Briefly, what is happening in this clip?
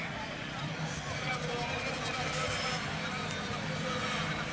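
Racing motorcycle engines running on the circuit, their pitch holding fairly steady.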